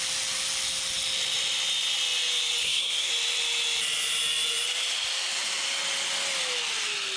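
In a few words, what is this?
angle grinder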